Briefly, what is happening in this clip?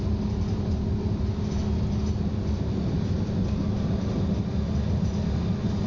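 Electric rail passenger car running, heard from inside: a steady motor hum over the rumble of the wheels and carriage.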